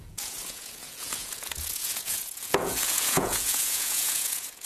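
Plastic carrier bag rustling and crinkling as it is handled. The rustle starts about half a second in and gets much louder from about the middle, with a few sharp crackles.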